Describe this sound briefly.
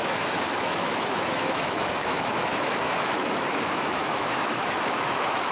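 Brown floodwater rushing steadily past a road bridge.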